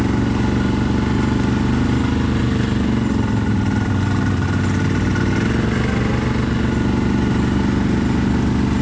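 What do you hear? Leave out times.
CFMoto 1000 ATV's V-twin engine running under way while riding.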